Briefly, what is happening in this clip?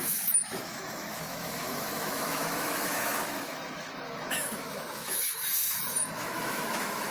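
Diesel engine of a 4.0 m³ self-loading concrete mixer running under load as its loader bucket digs into a pile and lifts.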